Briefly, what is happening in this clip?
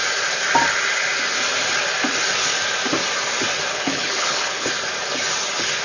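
Hot oil and tempering sizzling steadily in a kadai as freshly pounded tomato-mint chutney is added and stirred in with a wooden spatula, with small knocks and scrapes of the spatula against the pan.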